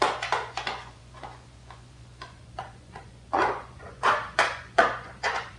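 Quick scuffs and taps of a child's hands and knees moving on a hard plank floor. They come as short, noisy strokes, a cluster in the first second and another from about three and a half seconds in, over a steady low room hum.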